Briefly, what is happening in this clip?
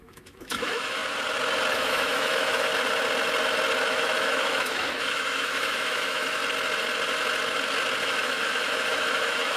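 Metal lathe running while turning a cast part, with a steady mechanical whir.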